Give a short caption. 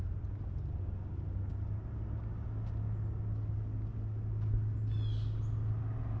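An engine running steadily with a low hum, with a few short bird chirps over it.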